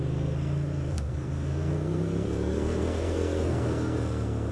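2006 Ducati Monster 620's air-cooled V-twin engine under way, its pitch rising for about two seconds as it accelerates, then dropping back as the throttle eases. A brief click about a second in.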